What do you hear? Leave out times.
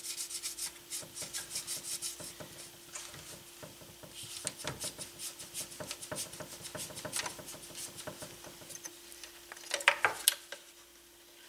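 Hands working the controls on the Fisher 550T receiver's chassis while it is cleaned with contact cleaner: scratchy rubbing and runs of rapid clicking, broken by a few sharper louder clicks. A faint steady hum sounds underneath.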